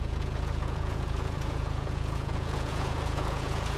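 Heavy rain beating on a car's roof and windshield, heard from inside the cabin, over the steady low rumble of the car idling in traffic.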